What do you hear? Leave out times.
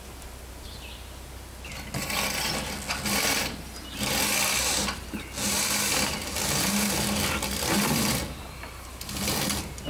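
A sail being hoisted by hand.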